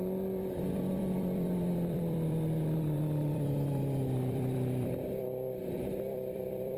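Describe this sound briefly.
Suzuki GSX-R1000's inline-four engine at speed, its note falling and rising several times as the throttle is rolled off and back on through a run of bends, with a few sudden steps in pitch.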